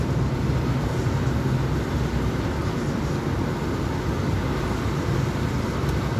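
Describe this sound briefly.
Car driving at speed, heard from inside the cabin: steady road and engine noise with a low hum.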